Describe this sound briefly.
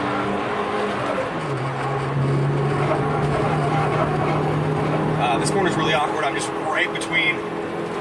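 Turbocharged 2002 Hyundai Tiburon's 2.0 L four-cylinder engine pulling hard on track, heard from inside the cabin.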